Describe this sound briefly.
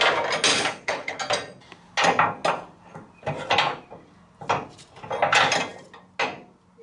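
Steel rear suspension parts clanking and scraping as a coil spring is worked into its seat on the rear axle, an irregular string of about fifteen sharp knocks and short scrapes.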